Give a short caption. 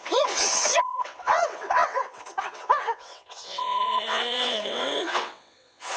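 A man shouting and cursing in pain, his swear words covered by four short censor bleeps at one steady pitch.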